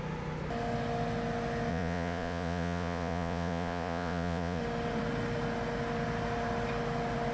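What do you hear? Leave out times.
Fire brigade aerial platform truck's engine running steadily.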